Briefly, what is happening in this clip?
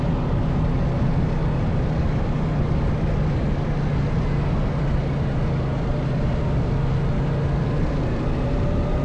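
ATV engine running steadily while under way, holding an even speed.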